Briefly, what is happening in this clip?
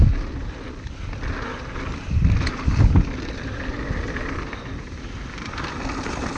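Norco Range enduro mountain bike descending a dirt trail at speed: tyres rolling and skidding over dirt and rock, the bike rattling, and wind rushing over the microphone.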